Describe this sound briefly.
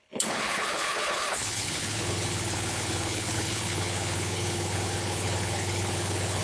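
A few light clicks.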